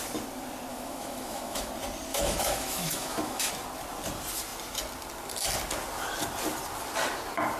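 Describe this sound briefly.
Bench chisel paring the walls of a mortise by hand: irregular crisp scrapes and clicks as the blade shears off wood fibres.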